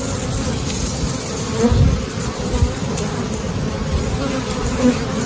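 Honeybees buzzing steadily from an open hive, a low continuous hum, with a couple of soft knocks partway through.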